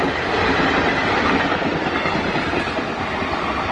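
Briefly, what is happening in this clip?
Express train passing at speed behind two ALCo diesel locomotives.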